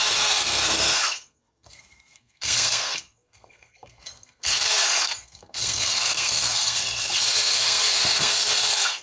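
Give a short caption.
Cordless drill spinning a wire brush against a chainsaw's crankcase, scrubbing it clean.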